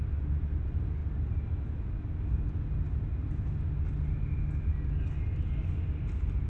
Berlin: Vermessungspunkt Friedelstraße / Maybachufer - Klangvermessung Kreuzkölln ::: 12.07.2012 ::: 04:13
Berlin, Germany